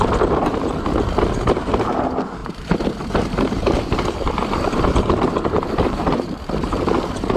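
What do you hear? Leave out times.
Specialized Enduro 29er full-suspension mountain bike ridden fast down a dirt singletrack.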